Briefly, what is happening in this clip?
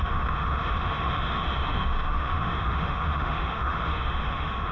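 Wind rushing over a helmet-mounted camera's microphone while cycling in city traffic, with road and traffic noise underneath.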